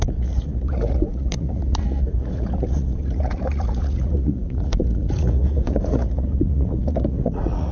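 Wind buffeting the microphone in a steady low rumble, with scattered sharp clicks and knocks from fishing tackle being handled on the kayak.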